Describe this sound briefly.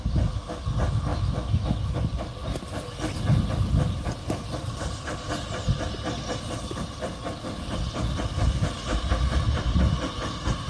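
1898 Blanc-Misseron steam tram locomotive approaching.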